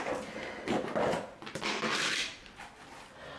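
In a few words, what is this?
falling objects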